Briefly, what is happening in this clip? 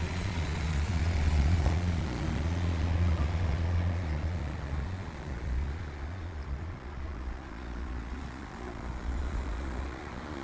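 A car driving past close by.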